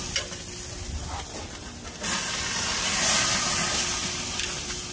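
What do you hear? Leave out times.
Steaks and grease sizzling on a hot grill, a steady hiss that swells and eases, with a few sharp clicks of metal tongs against the grill grates as the steaks are lifted off.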